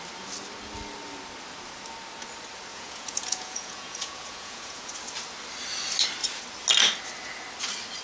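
Wooden guitar body pieces being handled and fitted together on wax paper over a granite slab: a few light clicks and a rustle, then one sharp knock about seven seconds in.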